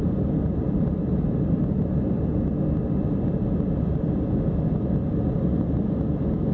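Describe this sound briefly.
Jet airliner cabin noise during the climb after takeoff: a steady engine and airflow rumble heard from inside the cabin.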